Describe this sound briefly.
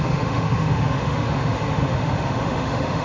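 Cummins L9 inline-six diesel of a Freightliner M2 truck idling steadily.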